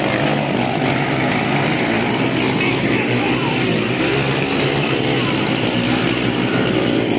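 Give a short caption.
Motocross motorcycle engines racing through mud, a loud, steady drone.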